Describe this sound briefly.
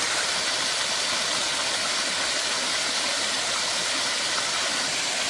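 Small waterfall at low flow: a steady, even rush of water falling onto the pool below.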